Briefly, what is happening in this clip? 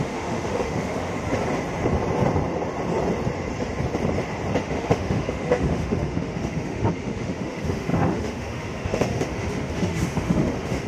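Train running along the track: a steady rumble of wheels on rails.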